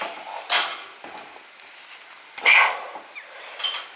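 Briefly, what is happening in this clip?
Someone climbing over a galvanised steel field gate: clothing and hand scuffs on the metal rails.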